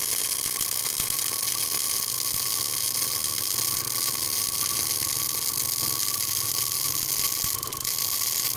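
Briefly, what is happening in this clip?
Tenya MIG 265 welder laying a CO2-shielded MIG bead on 12 mm steel plate at about 230 A, close to the machine's maximum.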